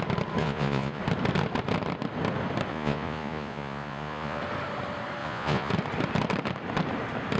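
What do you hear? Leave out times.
Aerial fireworks display.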